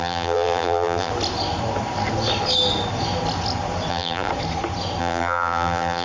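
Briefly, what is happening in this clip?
Small birds chirping on and off over a steady low background hum.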